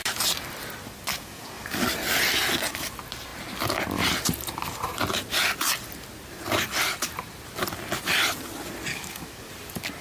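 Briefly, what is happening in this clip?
Irregular crisp crunches, scrapes and sharp clicks of food being cut and handled by hand, with no steady rhythm.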